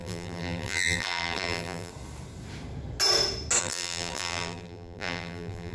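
Steel barbell clanking against the power rack's hooks as it is lifted out and set back in. The sharp metal knocks come in two clusters: three about a second in, and four more about three to four and a half seconds in.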